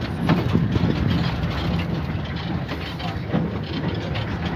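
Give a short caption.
Open safari vehicle's engine running as it drives over a sandy track, a steady low rumble broken by a few sharp knocks and rattles as it jolts along.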